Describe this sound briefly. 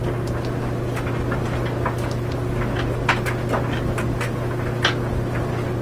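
Clothes dryer running with a steady low hum as laundry tumbles in the drum, with irregular light clicks and taps throughout.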